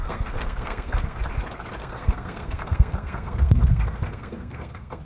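Audience applauding: a dense patter of many hands clapping that thins out near the end.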